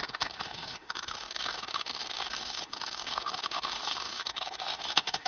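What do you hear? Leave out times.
Metal toggle switches on a bare aluminium computer front panel being flicked in quick succession, a dense run of clicks.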